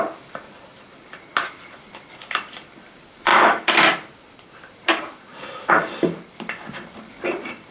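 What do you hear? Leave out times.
Hands working at a sealed pipe-tobacco tin and setting a pipe down on a wooden tabletop: irregular clicks, knocks and short scrapes.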